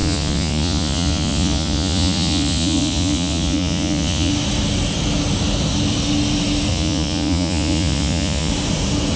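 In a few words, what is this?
spray gun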